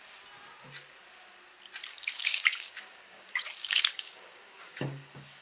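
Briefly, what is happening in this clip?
Water sprinkled by hand onto steamed couscous grains in a clay dish and rubbed in.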